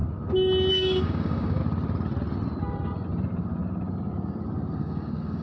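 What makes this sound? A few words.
traffic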